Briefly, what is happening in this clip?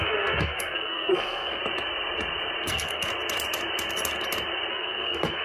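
ATS25X1 HF receiver tuned to lower sideband on the 40-metre band, giving out a steady rush of static through its narrow audio passband.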